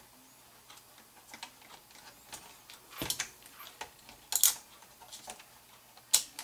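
Irregular plastic clicks and taps from a Compaq LTE 5280 laptop's keyboard and case being pressed and worked into place. There is a dull knock about halfway through and sharper clicks near the end.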